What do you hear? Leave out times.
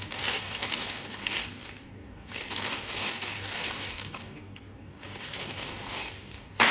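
Crinkling and rustling of a small plastic bag of bolts and washers being handled, in several long stretches. Before that come a few knocks and one louder thump as the steel bracket parts are handled on a wooden table.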